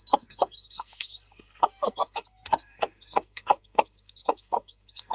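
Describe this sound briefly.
Hen and her newly hatched chicks.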